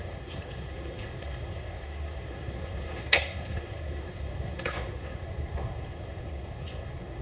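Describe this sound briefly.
Kimchi and pork belly sizzling quietly in a non-stick wok over a steady low rumble.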